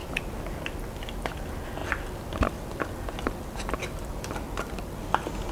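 Silicone spatula scraping applesauce out of a plastic cup and dropping it into thick cake batter: scattered soft, irregular clicks and wet scrapes.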